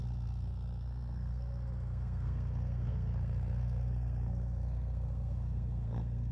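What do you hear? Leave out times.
Heavy machinery diesel engine running steadily at an even speed, with a few brief knocks over it.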